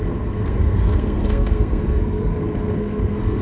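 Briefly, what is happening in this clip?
Inside the cabin of a Boeing 737 MAX 8 taxiing, its CFM LEAP-1B engines at idle: a steady low rumble with a constant engine hum, and a few faint ticks.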